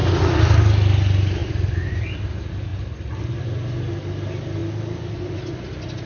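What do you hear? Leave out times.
Road traffic passing: a steady low engine rumble, with three vehicles swelling up and fading away as they go by.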